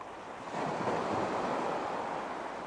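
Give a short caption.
Small ocean waves breaking and washing up a sandy beach.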